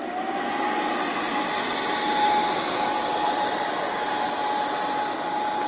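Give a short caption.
Electric air blower inflating a landing tuffet through a fabric duct.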